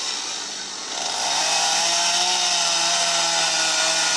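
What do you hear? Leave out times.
Chainsaw running at high revs as it cuts into wood to carve a sculpture. The engine note dips and picks up again several times as the throttle eases off.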